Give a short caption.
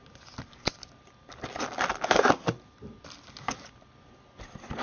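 Plastic wrapping of trading-card packs crinkling and tearing as the packs are opened by hand.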